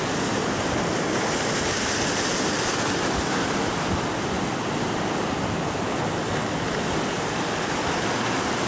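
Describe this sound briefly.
Caribbean Sea surf breaking against rocks and a concrete seawall, a continuous wash of water.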